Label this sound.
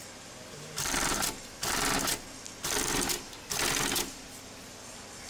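sewing machine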